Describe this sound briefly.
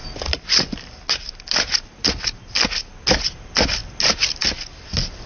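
A shovel pushing loose soil in around a buried plastic drainage pipe.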